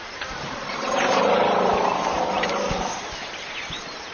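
An elephant's call: one long, low-pitched call that starts about a second in and lasts about two seconds.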